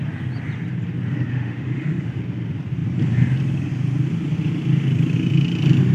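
Steady low engine rumble that slowly grows louder.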